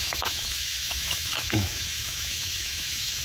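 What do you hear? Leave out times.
A handful of sharp crackles and snaps from dry leaf litter and twigs being stepped on and brushed.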